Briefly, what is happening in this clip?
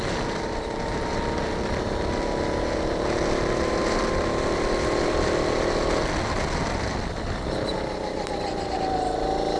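Go-kart engine heard from on board, run hard through a lap.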